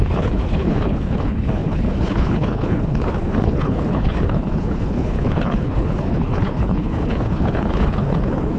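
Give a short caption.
Wind rushing over the microphone on a mountain bike ridden at race pace, with frequent knocks and rattles from the bike over rough trail.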